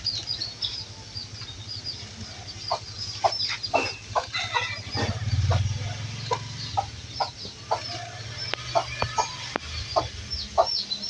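Birds calling: scattered short clucking calls and many quick high chirps, over a steady low hum.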